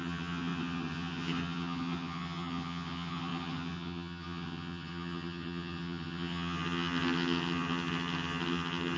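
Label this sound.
backhoe loader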